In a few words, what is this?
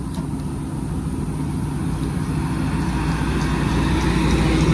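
vehicle engine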